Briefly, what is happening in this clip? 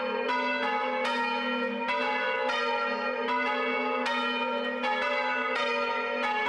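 Church bells being rung in changes in the tower, heard from outside: an even, unbroken succession of strokes on bells of different pitches, each ringing on into the next.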